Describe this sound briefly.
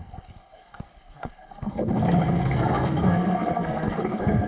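Scuba diver breathing through a regulator underwater.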